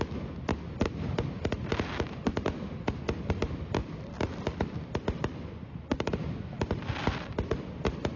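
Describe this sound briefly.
Fireworks display.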